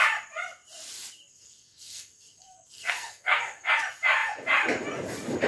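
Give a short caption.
Two-month-old German shepherd puppy giving high-pitched yaps and barks in several quick bursts, with short pauses between them.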